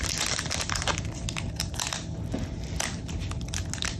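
Foil booster-pack wrapper crinkling and tearing as it is handled and opened, in a run of irregular sharp crackles.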